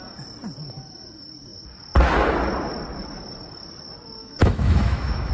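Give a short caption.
Aerial firework shells bursting.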